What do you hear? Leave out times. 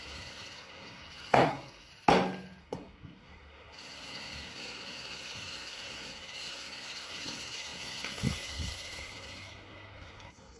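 Cleaver chopping eels on a thick round wooden chopping block.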